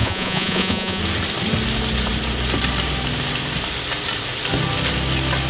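Onion wedges and bacon sizzling in a hot frying pan as the onion is tossed in, with a few light clicks of metal tongs against the pan.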